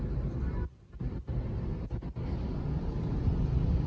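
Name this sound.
background rumble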